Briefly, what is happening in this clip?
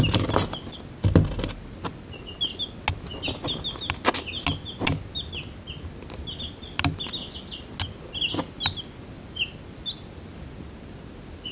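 Barred Rock and Ameraucana chicks peeping over and over in short high cheeps, with sharp taps as chicks peck at the camera.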